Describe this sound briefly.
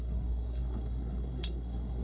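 Steady hum of HVAC equipment running, with crinkling of foil-covered flexible duct and small clicks as hands work the duct loose from a dehumidifier's collar.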